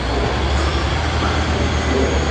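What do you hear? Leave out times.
Class 150 Sprinter diesel multiple unit running close by, its underfloor diesel engines giving a loud, steady low hum.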